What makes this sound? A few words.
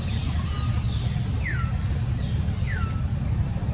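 animal calls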